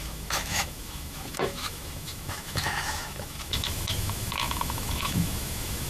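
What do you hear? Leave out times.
Hands handling the pieces of a small wooden model boat.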